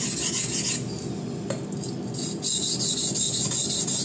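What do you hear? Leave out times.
Kizer Fighter folding knife's 154CM steel blade being stroked back and forth across a Makita medium-grit waterstone, a gritty scrape on every pass. The strokes come in runs broken by short pauses.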